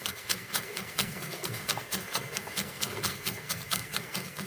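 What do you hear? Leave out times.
Felting needle stabbing repeatedly into wool, felting a layer of fibre onto a small wool armature.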